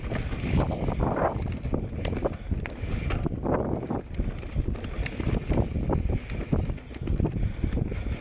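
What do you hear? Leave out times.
Mountain bike riding over a rocky trail: tyres rumbling on stone, with frequent sharp clatter and knocks from the bike, and heavy wind noise on the chest-mounted camera's microphone.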